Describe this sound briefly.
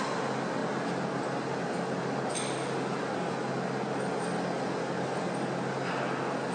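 Steady hum of machinery, with a few faint metallic clinks.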